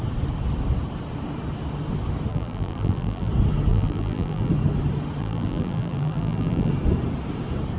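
Low engine rumble from a motor vehicle, with a steady low hum for a few seconds in the middle.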